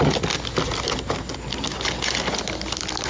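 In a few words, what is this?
packaging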